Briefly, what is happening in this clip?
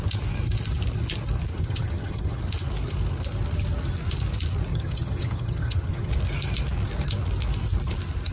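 Wood fire crackling: frequent, irregular sharp pops and snaps over a low steady rumble.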